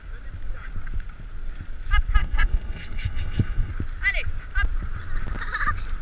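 A pair of harnessed horses moving over snow: a run of dull low thuds throughout, with short squeaky, honk-like pitched sounds coming several times.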